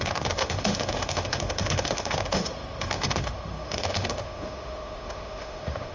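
Computer keyboard being typed on, keystrokes clicking in quick runs for about four and a half seconds, one of them sharper about two and a half seconds in, then stopping: a short line of text being typed.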